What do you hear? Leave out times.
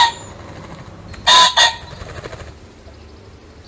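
Male pheasant calling.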